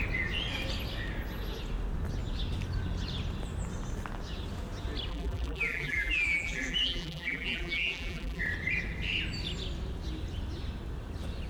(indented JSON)
{
  "title": "playground, Maybachufer, Berlin, Deutschland - playground ambience",
  "date": "2020-03-25 16:05:00",
  "description": "no kids, no parents...\n(Sony PCM D50 Primo EM172)",
  "latitude": "52.49",
  "longitude": "13.42",
  "altitude": "39",
  "timezone": "Europe/Berlin"
}